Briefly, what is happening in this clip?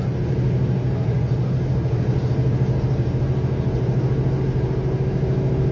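Semi truck's diesel engine droning steadily with road noise, heard from inside the cab while cruising at highway speed.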